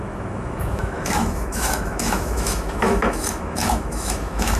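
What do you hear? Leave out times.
A spoon scraping through dry granulated sugar as it goes into a pan for caramelising.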